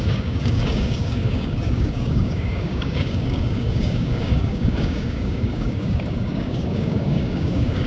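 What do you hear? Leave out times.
Wind buffeting the microphone: a steady low rumble that flickers with the gusts, with a fainter hiss above it.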